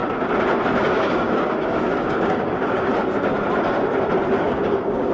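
Steel roller coaster train of a Bolliger & Mabillard wing coaster rolling along its track: a loud, steady rumble of wheels on rail with a faint steady hum through it.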